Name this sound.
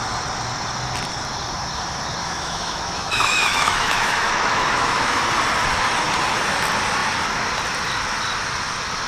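RC crawler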